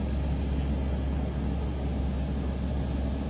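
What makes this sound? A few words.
engine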